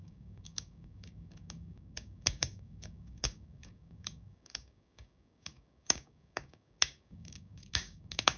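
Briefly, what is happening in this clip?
Toy packaging being opened by hand.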